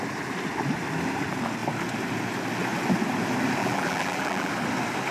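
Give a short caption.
Steady rush and slosh of water around a Jeep as it is towed out of a flooded crossing where it was stuck.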